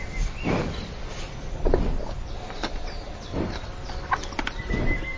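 Cattle grazing: grass tearing and being chewed, an irregular rip of noise roughly once a second, with light clicks in between.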